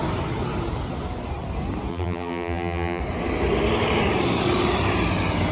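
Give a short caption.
Nova Bus LFS city bus pulling away from the stop, its engine rising in pitch as it accelerates, easing off.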